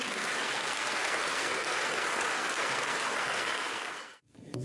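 An audience applauding, a dense steady clapping that fades about four seconds in and then cuts off abruptly.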